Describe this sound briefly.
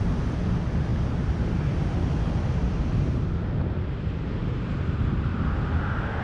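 Steady road traffic on a busy city road: engines of passing motor vehicles and tyre noise.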